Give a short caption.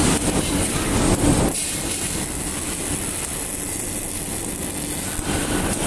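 Robotic MIG welding: the welding arc crackles and hisses steadily, with a low hum under it and a few sharper cracks.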